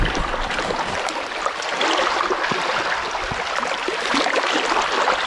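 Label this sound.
waves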